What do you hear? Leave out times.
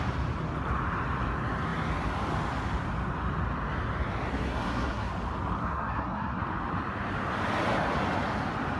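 Road traffic: vehicles passing one after another, each swelling and fading over a steady low rumble.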